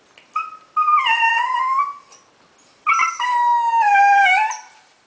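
Dachshund howling at a high pitch: a short call, then two long wavering howls of about one and nearly two seconds, and another short call near the end.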